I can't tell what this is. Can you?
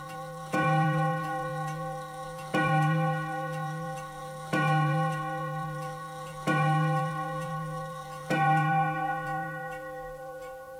Church style bell, recorded from an antique grandfather clock
chime, clock, bell